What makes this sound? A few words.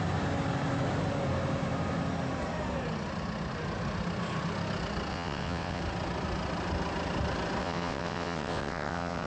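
tractor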